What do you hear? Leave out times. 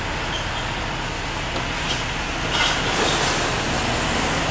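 Truck engine running close by: a steady low rumble under a broad rushing noise.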